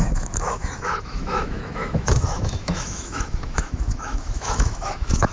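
A Rottweiler panting close to the microphone, over bumping and rubbing from the camera being handled, with a few sharp clicks.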